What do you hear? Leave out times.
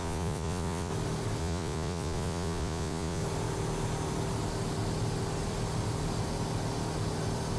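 Cessna 172's piston engine and propeller running steadily in flight, heard loud and unchanging from inside the cabin.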